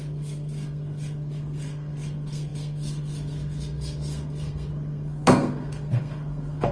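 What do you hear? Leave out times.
Silicone pastry brush stroking melted butter over a thin sheet of rolled dough.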